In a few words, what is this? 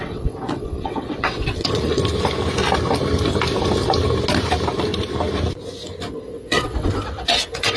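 pots and pans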